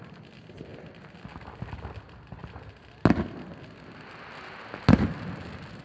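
Aerial fireworks display: two loud bangs of bursting shells, the first about three seconds in and the second under two seconds later, with fainter popping and crackling between them.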